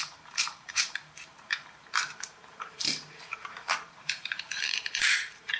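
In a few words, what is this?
screwdriver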